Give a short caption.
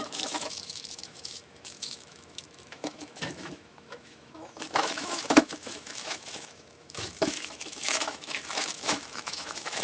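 Aluminium foil crinkling and rustling in crackly spells as it is folded and pressed around a row of snap-pop noisemakers, with a few sharp taps.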